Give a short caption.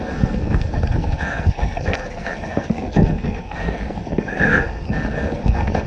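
Mountain bike riding fast over rough trail: tyres running over rocks and roots while the chain and frame rattle in a dense, irregular clatter.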